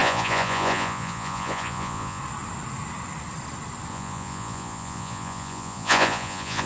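Two splashes about six seconds apart as a bamboo plunge basket is jabbed down into shallow paddy water, each trailing off in a short slosh of water.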